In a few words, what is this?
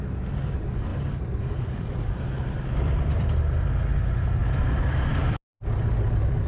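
car engine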